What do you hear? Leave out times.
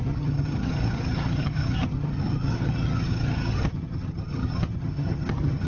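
Aerial fireworks bursting and crackling as sharp, irregular bangs, over a steady low engine hum.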